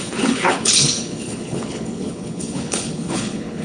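Plastic parts of a water-fed pole brush and gooseneck adapter being handled on a paper-covered table: a brief rustle about a second in, then a few light clicks and knocks.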